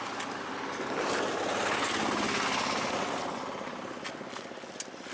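A motor vehicle passing on the road close by: its engine noise swells up, peaks about halfway through, then fades away. A few light clicks sit on top, the clearest near the end.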